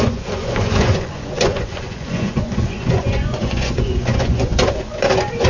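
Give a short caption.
Savanna monitor eating a small rat, its jaws working on the prey with irregular clicks.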